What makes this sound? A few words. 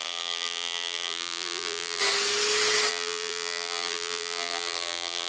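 angle grinder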